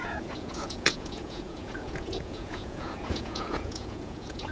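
Soft clicks and crunches of diagonal cutting pliers gripping and cracking open the small metal housing of a Mi Dual Driver in-ear earphone, with one sharper snap about a second in.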